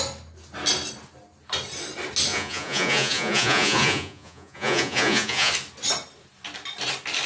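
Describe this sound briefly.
Small notched trowel scraping tile adhesive across the back of a tile strip, in runs of quick strokes with short pauses.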